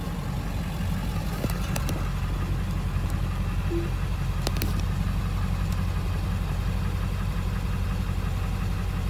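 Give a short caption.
A car engine running at low revs, heard from inside the cabin as a steady low hum, with a few faint clicks.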